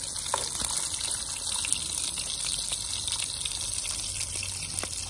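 Sliced pork and garlic cloves sizzling in a griddle pan on a portable gas stove: a steady high hiss with scattered small pops and crackles.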